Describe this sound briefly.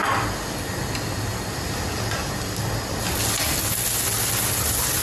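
Food frying and sizzling in a hot pan, with a few sharp clinks of a utensil against the pan.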